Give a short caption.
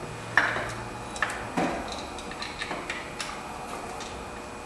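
Scattered metallic clicks and light knocks as a new serpentine belt tensioner is set against the engine and its bolts are started by hand.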